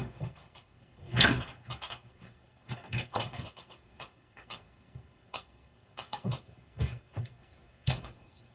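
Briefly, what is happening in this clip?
Irregular clicks and knocks of metal and hard plastic as a Browning AB3 bolt-action rifle is handled and its barreled action is worked back into the stock.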